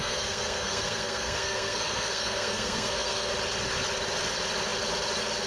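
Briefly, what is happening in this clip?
John Deere tractor diesel engine idling steadily.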